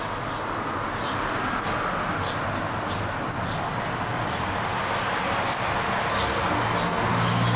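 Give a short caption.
A small bird calling repeatedly outdoors.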